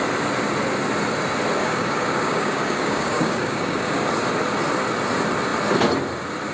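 A tow truck's engine running steadily, with a single clunk about five and a half seconds in, after which the sound drops a little.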